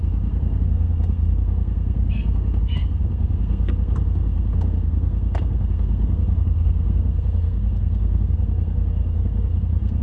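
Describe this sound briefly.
Polaris RZR side-by-side engine idling with a steady, unchanging drone, and a few light clicks and knocks over it.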